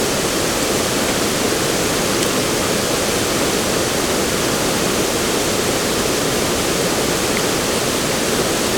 Kerkerbachtal, Hofen, Runkel, Deutschland - sewage plant, small waterfall
small waterfall of the Kerkerbach stream (ca. 3m altitude) near a waste water plant
(Sony PCM D50, Primo EM272)
Landkreis Limburg-Weilburg, Hessen, Deutschland, 7 February 2022